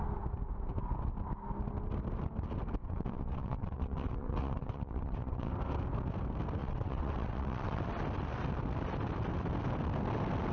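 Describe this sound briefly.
A car's engine pulling hard at track speed.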